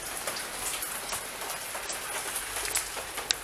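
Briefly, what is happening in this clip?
Steady rain falling.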